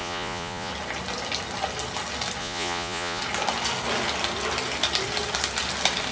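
Mutton seekh kebabs frying in hot oil in a pan: a steady sizzle full of fine crackles, growing a little louder as more kebabs go into the oil.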